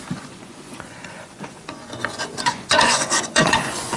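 Metal serving spoon scraping in a pot and clinking on a china plate as pasta with ragout is dished up: quiet at first, then a few scrapes and clinks in the second half, the sharpest near the end.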